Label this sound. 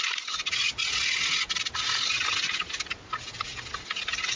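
scrubbing rust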